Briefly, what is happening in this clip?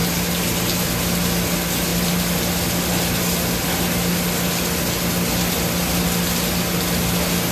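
Doosan Puma MX1600ST CNC mill-turn lathe running its main spindle at a steady speed while coolant sprays across the chuck inside the machine enclosure: a constant hum under an even hiss of spray.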